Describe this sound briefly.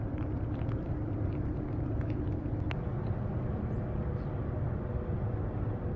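Outdoor harbour ambience: a steady low rumble of distant engines and wind.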